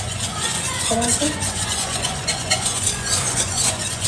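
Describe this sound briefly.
Wire whisk stirring a thick white sauce in a black nonstick pan, a continuous run of quick scraping strokes against the pan.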